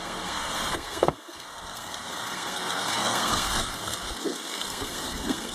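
Hurricane wind and heavy rain, a steady rush of noise that swells in a gust toward the middle, with a brief knock about a second in.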